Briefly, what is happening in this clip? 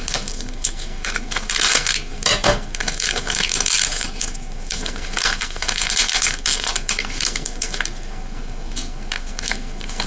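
Foil blind bag crinkling and tearing as it is opened by hand, in rapid clusters of crackles.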